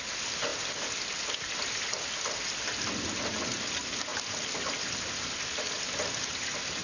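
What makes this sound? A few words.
rain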